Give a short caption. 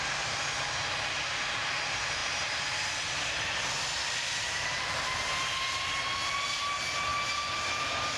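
Jet2 Airbus A330's twin jet engines spooling up to take-off power.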